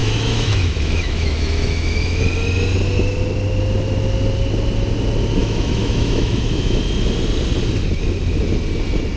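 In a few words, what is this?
motorcycle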